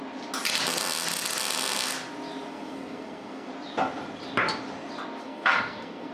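MIG (wire-feed) welder arc crackling for about a second and a half as a steel washer is tack-welded onto a length of rebar. Three sharp metallic clinks follow a couple of seconds later.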